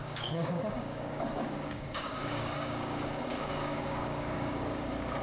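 Electric coffee grinder running, a steady motor hum with a slight change in pitch about one and a half seconds in.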